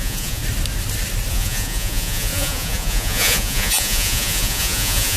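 A fly buzzing close by, steady and low, while a hand gropes in a muddy, water-filled eel hole. About three seconds in there is a short rustle, then a sharp click that is the loudest sound.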